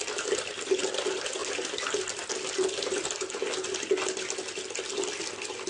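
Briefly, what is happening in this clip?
Steady stream of water pouring from a panel radiator's opened bottom connection into a plastic basin that is already full of water. The black, sludgy water is what is being flushed out of the clogged radiator.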